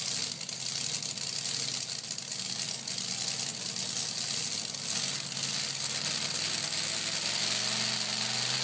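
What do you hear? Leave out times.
Pulling truck's engine revving.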